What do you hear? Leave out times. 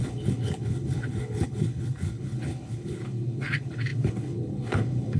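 Hands pressing and rubbing a flat round of paratha dough on a plastic sheet, with scattered light taps.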